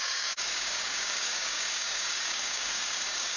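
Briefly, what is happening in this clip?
Angle grinder grinding steel steadily, rounding off the edges of a welded steel plate.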